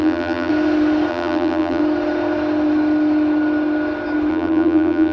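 Airbus A300-600ST Beluga's General Electric CF6-80C2 turbofan engines running at taxi power: a steady, loud whine of several held tones over a rushing noise.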